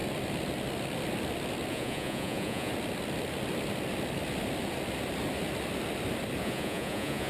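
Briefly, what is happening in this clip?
De Havilland Tiger Moth biplane in flight: its inverted four-cylinder engine and propeller run steadily, heard from out on the wing under a heavy rush of wind.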